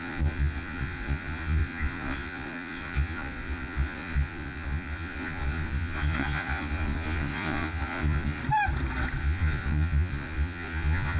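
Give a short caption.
Wind buffeting the microphone and water rushing and splashing along the hull of a heeled racing sailboat sailing upwind.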